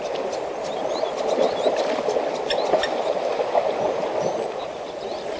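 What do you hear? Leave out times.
Water sloshing and splashing as elephants wallow in a muddy waterhole, a steady rushing noise, with small birds chirping over it.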